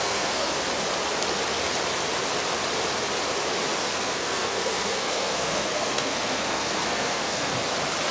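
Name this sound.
river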